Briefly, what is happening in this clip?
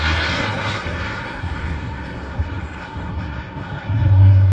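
Twin JetCat turbine engines of a 1/6-scale radio-controlled MiG-29 jet making high-speed passes.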